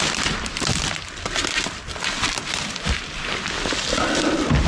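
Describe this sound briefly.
Dry brush and thorny branches crackling and rustling as a person pushes and crawls through dense undergrowth, with irregular sharp snaps and clicks.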